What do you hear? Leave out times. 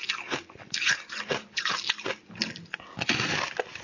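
Close-up eating sounds: a person biting off and chewing a crunchy purple star-shaped food, a dense run of crackling crunches with several louder bites.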